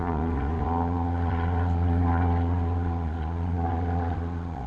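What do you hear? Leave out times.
Airplane engine droning steadily overhead, a loud low hum made of several steady tones.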